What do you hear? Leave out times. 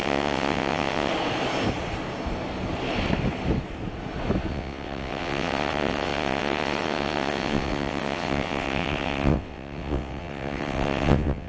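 Boeing 737-400 airliner's CFM56 jet engines running as it taxis onto the runway.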